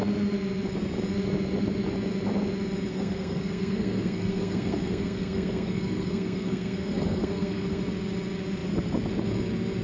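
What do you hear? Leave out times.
Quadcopter's electric motors and propellers running in flight, a steady buzzing drone as heard from the camera mounted on the copter.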